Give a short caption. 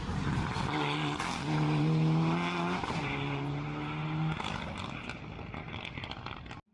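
Two rally cars in turn, each engine revving hard as it passes through a hairpin bend, the pitch dropping and climbing again with lifts and gear changes.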